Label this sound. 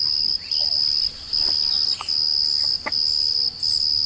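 insects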